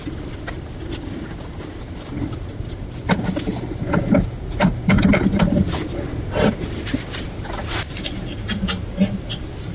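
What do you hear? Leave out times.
Scattered light clicks, knocks and cloth rustles of a wooden workpiece, wrapped in a towel, being handled and clamped in a steel machine vise on a drill press.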